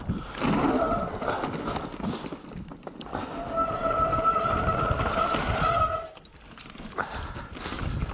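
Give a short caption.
Mountain bike descending a rough trail: tyres rolling and knocking over rocks, roots and the slats of a wooden boardwalk, with the bike rattling and wind on the helmet camera's microphone.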